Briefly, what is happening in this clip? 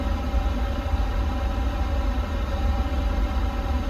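Steady background noise of a powered Airbus A350 cockpit on the ground: a constant low rumble with a steady multi-tone hum, the fan and airflow noise of the cockpit's ventilation.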